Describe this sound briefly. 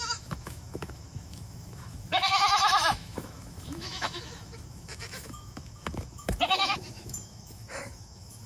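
Goats bleating.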